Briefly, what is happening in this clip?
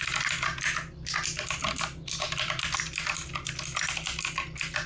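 Keystrokes on a computer keyboard, typed fast in bursts.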